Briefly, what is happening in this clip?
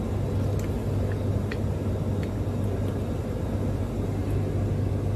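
A steady low hum with a strong deep tone, unchanging throughout, with a few faint scattered clicks and taps from cables and a plastic junction box being handled.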